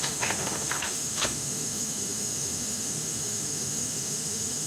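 A sheet of drawing paper being lowered and set down on the table: a few short crinkles and taps in the first second and a half, then only a steady high hiss.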